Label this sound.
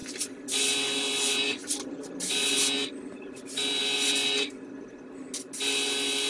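airbrush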